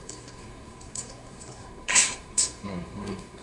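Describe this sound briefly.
Close-miked eating sounds: scattered wet mouth smacks and clicks while eating king crab leg meat.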